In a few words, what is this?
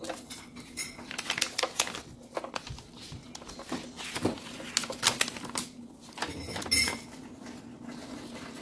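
plastic bag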